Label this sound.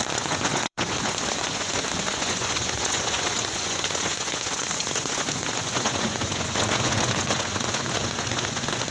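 rain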